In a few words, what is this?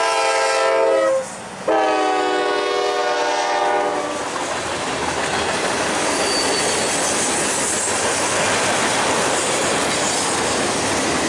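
freight train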